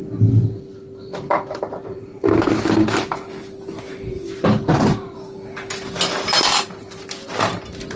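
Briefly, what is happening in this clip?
Kitchen handling sounds: a metal spoon and ingredients handled over a plastic bowl of dry semolina, giving scattered clinks and knocks and several short scraping or rustling bursts, over a faint steady hum.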